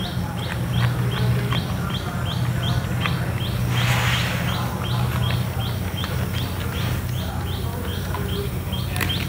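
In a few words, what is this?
bird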